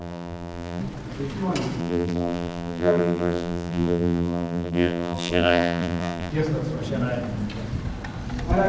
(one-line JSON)
{"title": "Nossa Senhora do Pópulo, Portugal - Auditório EP2", "date": "2014-03-03 18:30:00", "description": "An Auditorium for classes in ESAD.CR, which is round and has an specific acoustic.", "latitude": "39.39", "longitude": "-9.14", "timezone": "Europe/Lisbon"}